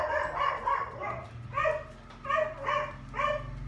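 A small dog barking repeatedly, short high barks about two a second, over a steady low hum.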